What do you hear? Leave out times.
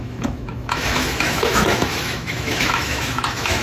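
Freshly churned butter and buttermilk being tipped and scraped out of a plastic KitchenAid mini food-processor bowl into a mesh strainer over a plastic tub: soft squishing and pouring with light plastic and metal clicks.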